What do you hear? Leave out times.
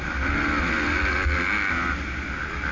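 Kawasaki KX250F four-stroke single-cylinder motocross engine under race riding.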